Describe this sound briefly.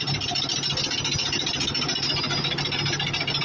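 Claas tracked combine harvester running while it cuts a standing crop: a steady engine hum under the dense clatter and rattle of the header, tracks and threshing gear.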